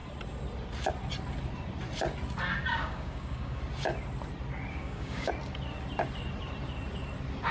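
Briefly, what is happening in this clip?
A kitchen knife cutting an onion on a round wooden chopping board.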